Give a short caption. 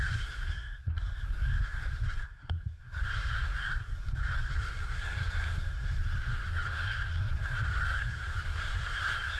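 Wind rushing over a GoPro Hero3 microphone with the hiss and scrape of skis on snow during a downhill run, a steady deep rumble under a hissing scrape that swells and fades.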